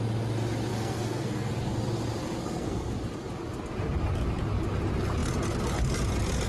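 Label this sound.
boat engine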